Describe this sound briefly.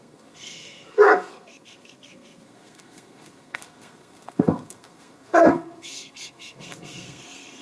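Newfoundland dog barking.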